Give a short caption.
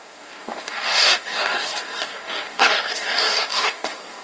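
Handling noise as a patent-leather sneaker is moved about and turned over on its shoebox. There are a few sharp knocks.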